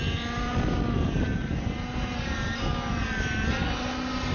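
Model helicopter's engine and rotors running through a tic-toc aerobatic maneuver. The whine keeps rising and falling in pitch as the helicopter swings back and forth, over a steady low rumble.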